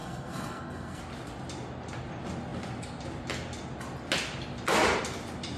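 Packaging wrap being handled and pulled off a new bike: faint rustling and ticks, then a few short, sharp rustles near the end, the loudest about four and a half seconds in.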